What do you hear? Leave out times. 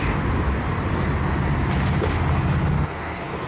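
Road traffic.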